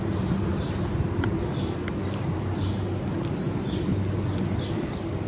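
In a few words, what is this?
bird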